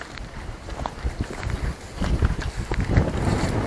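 Footsteps on a dirt path, with irregular light scuffs and a low wind rumble on the microphone. The steps grow denser about halfway through.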